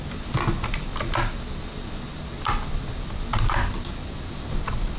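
A handful of faint, irregular clicks of computer keys being pressed.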